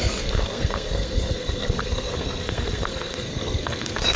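A pot of seafood kalguksu (noodle soup) boiling, bubbling with many small pops. There is a brief sharp knock near the end.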